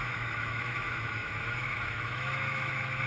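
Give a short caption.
1995 Ski-Doo Grand Touring snowmobile's two-stroke engine running at steady trail speed, heard from on board the sled.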